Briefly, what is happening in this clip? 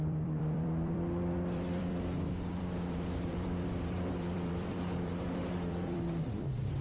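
Jet ski engine running hard at a steady pitch.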